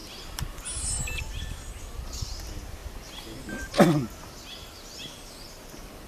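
Forest birds chirping faintly and sporadically, with one short, loud sound falling in pitch about three and a half seconds in.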